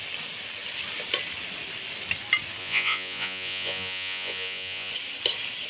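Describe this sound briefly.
Local spinach, onion and chilli sizzling in hot oil as they are stir-fried in a metal wok. A wooden spatula scrapes and knocks against the pan in irregular strokes.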